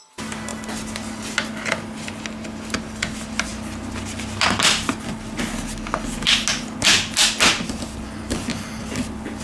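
Plastic back cover of a Xiaomi Redmi 8A being pressed onto the phone by hand, its clips snapping into place in a series of sharp clicks, the loudest in clusters about halfway through and again a little later. A faint steady hum runs underneath.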